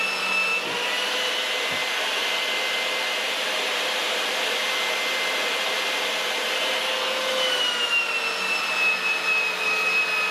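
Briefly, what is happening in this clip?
Skil handheld belt sander running with a coarse 40 to 50 grit belt, sanding a pine board: a steady motor whine over the rasp of the belt on the wood.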